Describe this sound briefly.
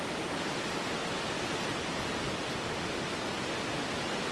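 Large multi-tiered cascade waterfall: water rushing steadily down many rock ledges in an even, unbroken roar.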